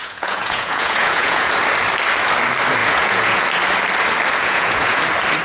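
Audience applauding, breaking out suddenly and building to a steady level within about a second.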